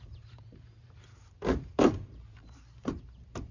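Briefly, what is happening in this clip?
A fiberglass deck cap being pried off a sailboat hull along the hull-to-deck joint: a string of sharp cracks and snaps at irregular intervals as the cap pops loose.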